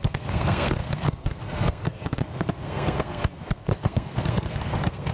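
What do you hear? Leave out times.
Aerial firework shells bursting: one burst with a fading crackle.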